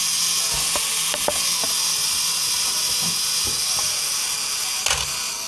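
A small motor whirring steadily with a high hiss, with two sharp clicks about a second in and two more near the end.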